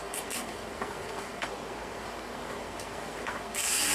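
Tailor's chalk drawn along the edge of a quilter's ruler on fabric, marking lines: faint short marking strokes, several in the first half-second, then a few light ticks and rubs.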